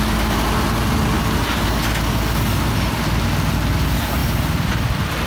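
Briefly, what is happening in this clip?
Roadside traffic: heavy diesel trucks and motorbikes passing, with a steady low engine rumble.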